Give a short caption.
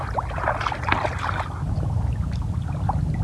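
Shallow muddy water splashing and sloshing in irregular bursts as hands and bare feet churn through it while groping for fish, over a steady low rumble.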